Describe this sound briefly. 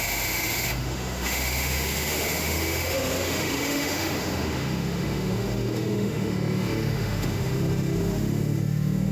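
Small 12-volt electric mini air compressor switching on and running steadily while it pumps up a bicycle tyre.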